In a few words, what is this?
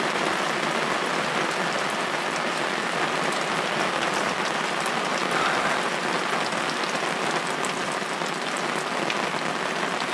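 rain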